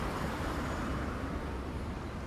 Av. Antônio Afonso de Lima - Vila Lima I, Arujá - SP, 07432-575, Brasil - avenida em Aruja
captação estéreo com microfones internos